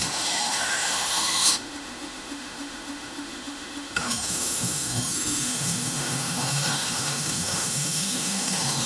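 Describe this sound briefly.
Toycen Tradesman DC belt sander deburring the edges of a finned soft-metal part: a steady gritty hiss of metal on the abrasive belt in four long passes. In three short breaks the part is lifted off and only the sander's quieter running is heard.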